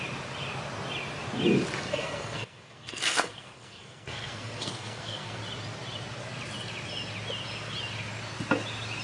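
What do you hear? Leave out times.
Outdoor chorus of chirping animals, short pulsed chirps repeating steadily over a low hum, broken by a few sharp knocks of plant pots being handled on a glass-topped table.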